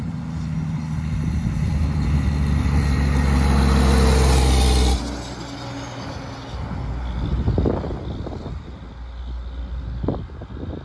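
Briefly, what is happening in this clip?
Heavy diesel trucks passing on the road with their engine compression brakes (Jake brakes) running, in separate clips cut together.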